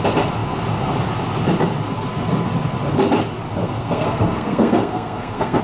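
JR commuter train running along the line, heard from inside the front car behind the driver's cab: a steady rumble of wheels on rails and running gear with a low hum, broken by a few sharp clicks from the wheels on the track.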